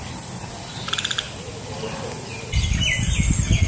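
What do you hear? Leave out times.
Birds chirping in runs of quick, falling calls, with a couple of short rapid trills, over a steady high insect whine.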